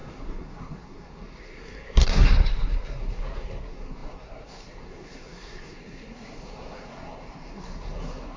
luxembourg, cathedral notre dame
Inside the cathedral Notre Dame. The sound of monk singing and steps of visitors and banging of the doors.
international city scapes - topographic field recordings and social ambiences
17 November 2011, 13:53